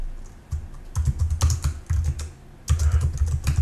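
Typing on a computer keyboard: quick runs of keystrokes with a short pause about halfway through.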